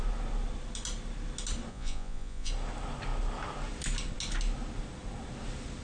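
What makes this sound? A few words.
computer mouse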